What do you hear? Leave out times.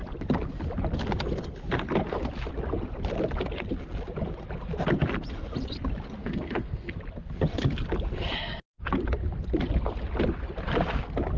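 Water slapping and lapping against the hull of a drifting Sea-Doo GTX jetski, with wind buffeting the microphone.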